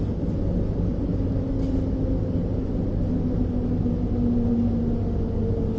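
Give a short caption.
Chinese-built MTR Tuen Ma Line C-train heard from inside the car, running with a steady rumble of wheels on track.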